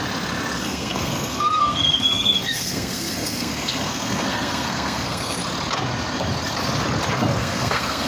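Automated side-loader garbage truck running steadily, with a short louder stretch of high squealing about one and a half seconds in.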